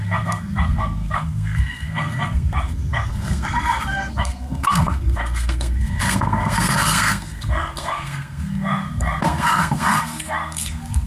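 A dog barking and yipping repeatedly with short calls, with two sharp knocks, one about four and a half seconds in and one near the end.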